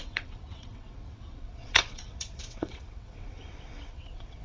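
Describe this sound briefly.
Hammer striking a coconut shell on a concrete block to crack it open.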